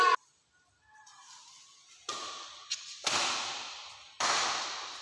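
Badminton rackets striking a shuttlecock in a rally: three sharp smacks about a second apart, each with a long hall echo, and a light click between the first two.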